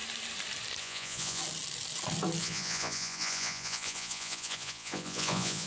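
Fried rice with egg and mixed vegetables sizzling steadily in a stainless steel pot as a wooden spoon stirs it, with scraping and clicks of the spoon against the pot.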